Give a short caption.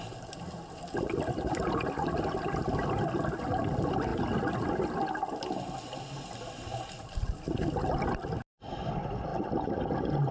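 Scuba regulator breathing heard underwater.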